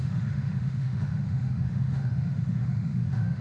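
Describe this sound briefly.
Steady low rumble of the Falcon 9 first stage's nine Merlin engines during ascent, throttled down ahead of max dynamic pressure.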